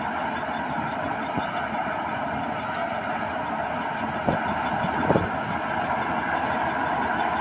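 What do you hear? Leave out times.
Rice combine harvester running steadily as it cuts and threshes standing rice: a continuous engine and machinery noise.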